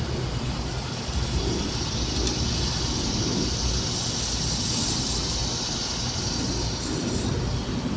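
A hiss that swells from about one and a half seconds in and fades out near the end, over a steady low outdoor rumble.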